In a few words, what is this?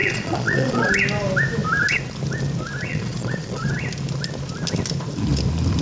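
animal call, fire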